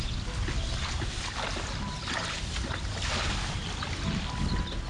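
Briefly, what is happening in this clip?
Wind buffeting the microphone in a steady low rumble, with a few brief swishes from wading through flooded grass and shallow water.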